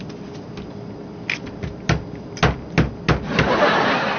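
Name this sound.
door knock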